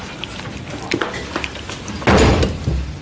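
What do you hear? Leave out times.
A few short knocks and handling noises.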